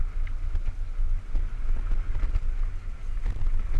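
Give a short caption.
Mountain bike descending fast on a dirt trail: heavy wind buffeting on the microphone over the steady rumble of tyres on dirt.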